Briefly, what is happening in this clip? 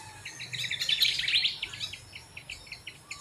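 Birds chirping in repeated bouts of rapid, high twittering.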